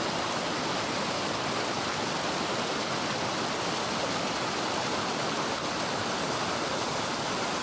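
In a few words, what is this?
water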